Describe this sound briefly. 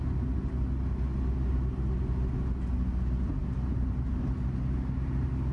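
A Ford van's diesel engine running under way with tyre and road noise, heard from inside the cab. It is a steady low drone.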